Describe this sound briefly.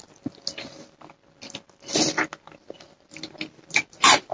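Close mouth sounds of two people eating rice and curry: wet chewing, smacking and small crunches in irregular clicks, with a few louder smacks later on.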